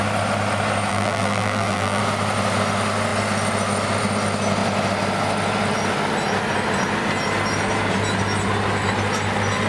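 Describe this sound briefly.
Steiger Bearcat IV CM-225 tractor's Caterpillar 3306 DIT turbocharged six-cylinder diesel running steadily under load while pulling a soil finisher through tilled ground.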